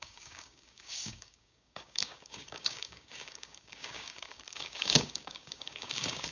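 Crinkling and rustling of firework packaging as cakes are shifted and pulled from the assortment box, with one sharper crackle about five seconds in.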